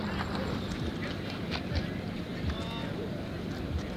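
Footsteps on gravel, about two a second, with faint distant voices behind them.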